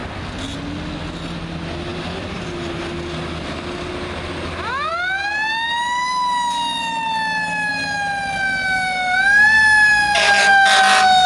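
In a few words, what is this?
fire siren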